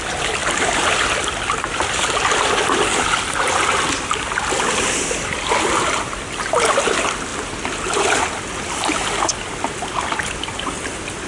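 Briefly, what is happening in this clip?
Water splashing and trickling in irregular bursts.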